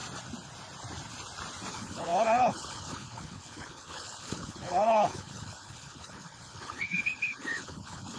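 Men's drawn-out shouted herding calls of "vino" to cattle, two loud calls a few seconds apart and a shorter high call near the end.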